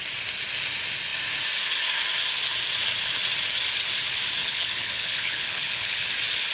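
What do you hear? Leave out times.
A spoon stirring and scraping rice in a metal pot.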